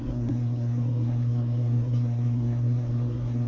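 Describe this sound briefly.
Steady low hum from the recording setup, with a dozen faint, irregular clicks of a computer mouse as shapes are dragged on screen.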